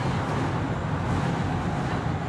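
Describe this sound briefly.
Electric train running, heard from inside the front of the car: a steady low rumble of wheels on rails.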